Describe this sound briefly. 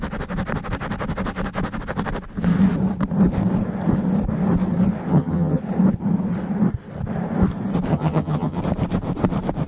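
Long fingernails scratching fast and hard on a microphone's foam sponge cover, heard right at the capsule as dense, rapid scratching with a strong low rumble.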